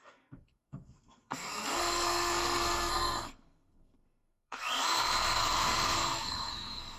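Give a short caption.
Scattered clunks and rattles of tools and metal being handled.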